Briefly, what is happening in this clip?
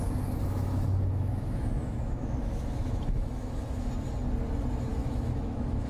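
Tuned and deleted 2020 GMC Sierra AT4's L5P Duramax 6.6 L V8 turbo-diesel with 5-inch straight-pipe exhaust, pulling under throttle and heard from inside the cab.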